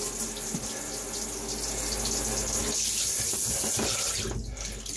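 Water spraying from an old high-flow handheld RV shower head into the tub in a steady rush that swells about halfway through, then dies away near the end as the faucet is turned off.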